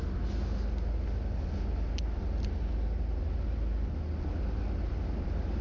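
Steady low rumble of the fishing boat's engine mixed with wind on the microphone, with two faint short clicks about halfway through.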